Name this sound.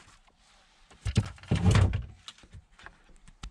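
power saw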